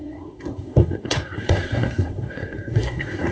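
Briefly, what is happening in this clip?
Hands handling and pressing together 3D-printed plastic box parts: scattered sharp plastic clicks and knocks over soft rubbing and fumbling.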